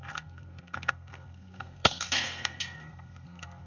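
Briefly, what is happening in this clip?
3D-printed airsoft underbarrel shotgun being handled.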